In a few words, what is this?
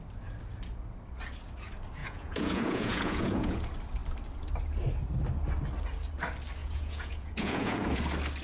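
dog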